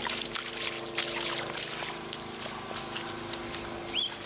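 Footsteps in flip-flops splashing through shallow floodwater on a road: irregular splashes and drips, over a steady low hum.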